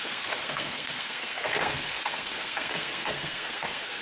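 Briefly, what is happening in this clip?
Steady rushing of running water.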